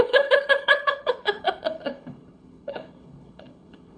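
A woman laughing: a quick run of high-pitched laughs, about six a second and falling in pitch, that dies away after about two seconds, followed by a few faint clicks.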